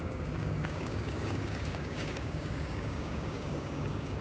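Outdoor wind buffeting the microphone: a steady low rumble, with a few faint clicks on top.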